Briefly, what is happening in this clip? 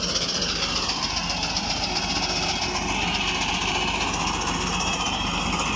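Massey Ferguson 240 tractor's three-cylinder diesel engine running under load while its front-mounted reaper cuts wheat, a steady clattering mechanical rattle.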